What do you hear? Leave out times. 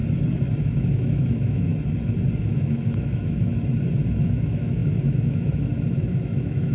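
Gas burner of a home-made foundry furnace running steadily with a low, even rumble while it heats the melt, with a few faint ticks of metal tools.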